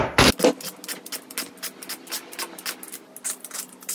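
A couple of sharp knocks as things are set down on a counter, then a hand vegetable peeler scraping along a cucumber in quick short strokes, about four a second, drawing off thin ribbons.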